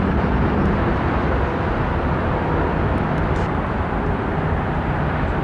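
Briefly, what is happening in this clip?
Steady rumble of road traffic, with low engine hum that shifts as vehicles pass, and a few brief high bird chirps now and then.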